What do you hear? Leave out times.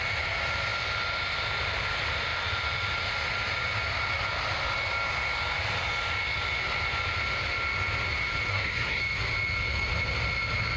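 A C-5 Galaxy's four turbofan engines spooling up to takeoff power.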